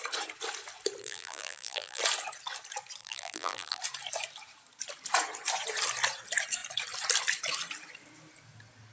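Hands squeezing and kneading wet clay in a plastic tub of water. Quick, irregular splashing and sloshing that thins out about seven and a half seconds in.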